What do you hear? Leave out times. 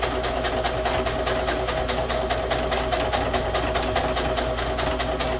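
Electric sewing machine stitching a seam through fabric strips at a steady speed: rapid, even needle ticking over a steady motor hum.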